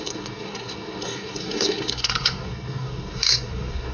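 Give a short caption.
Small metal chain links clinking and pliers clicking against metal while the chain is hooked onto the feeder's roof: a few sharp clicks and some light rattling, over a faint steady hum.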